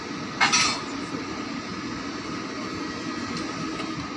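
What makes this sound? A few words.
train coupler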